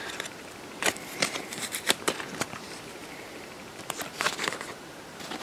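Hands unwrapping and handling a leather-wrapped handmade CD package: soft, faint rustling with scattered small clicks, and a short cluster of rustles about three and a half seconds in.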